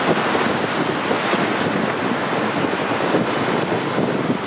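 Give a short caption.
Atlantic Ocean surf washing against the shore: a steady rushing hiss that swells and eases.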